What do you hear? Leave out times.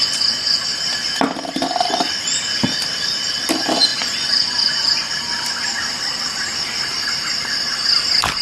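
Steel tip of a Swiss Army knife tool scraping and gouging a wooden block: scattered light scratches and clicks, with a few sharper knocks.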